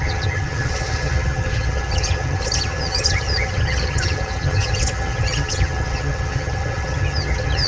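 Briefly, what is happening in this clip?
Outdoor bush ambience: many small birds give short high chirps throughout.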